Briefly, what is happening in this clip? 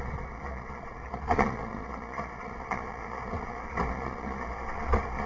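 Hinge wood of a large felled tree cracking and popping in irregular sharp snaps as the trunk begins to tip over its stump, over a steady low rumble.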